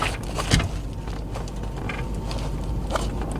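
Cordless impact wrench running steadily on a seat-mount bolt, hammering it loose, with a few sharp clicks near the start.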